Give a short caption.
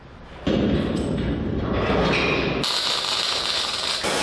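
MIG welding steel.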